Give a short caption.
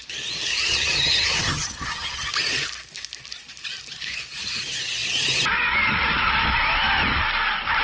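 Kyosho Foxx VE brushless electric RC truck's motor and drivetrain whining high, rising and falling with the throttle, over its tyres scrabbling in loose soil as it climbs a dirt bank.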